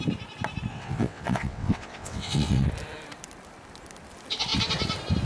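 Domestic goats bleating: three high, wavering calls a couple of seconds apart, with a few sharp clicks in between.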